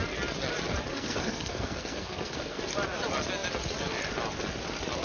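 Hoofbeats of a field of standardbred pacers picking up speed at the start of a harness race: a dense, uneven clatter of many hooves, with faint voices in the background.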